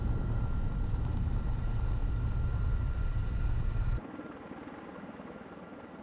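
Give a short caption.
Heavy-lift helicopter flying with a slung load.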